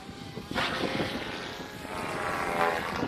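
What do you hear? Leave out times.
Electric Compass eXo RC helicopter flying at about 2350 rpm headspeed: a rotor and motor whine that swings up and down in pitch and grows louder several times as the helicopter manoeuvres and passes close. Wind noise runs underneath.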